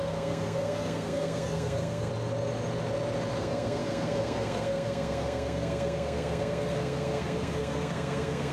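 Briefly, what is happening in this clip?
KiHa 40-series diesel railcar's engine pulling away past the camera, a loud steady drone with held tones that fades out as the train moves off.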